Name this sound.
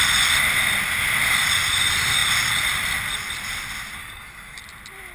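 wind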